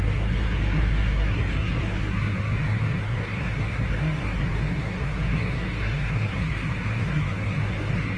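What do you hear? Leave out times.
HMMWV M998A1's 6.2-litre V8 diesel engine idling steadily, heard up close from the open engine bay.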